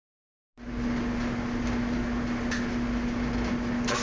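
Top-loading washing machine filling with water: a steady rush of water with a constant hum.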